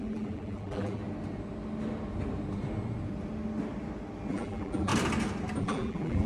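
Injection moulding machine running through a mould-trial cycle: steady hum of the machine's drive with the mould opening and closing, and a loud burst of noise about five seconds in.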